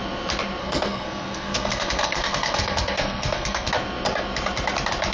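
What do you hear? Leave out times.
Computer keyboard typing: quick, irregular key clicks in runs as a user name and password are entered.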